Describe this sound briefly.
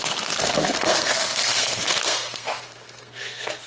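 Plastic shrink-wrap crinkling and tearing as it is slit with a blade and peeled off a sealed trading-card box, with irregular rustles and clicks from the box being handled and opened.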